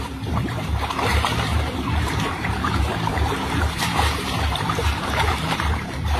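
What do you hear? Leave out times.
Water splashing and sloshing as people wade waist-deep and handle large fish in the water.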